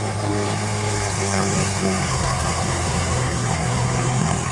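Mahindra 475 DI XP tractor's four-cylinder diesel engine running steadily while the cage-wheeled tractor drags a puddler through deep paddy mud; its engine note shifts slightly about halfway through.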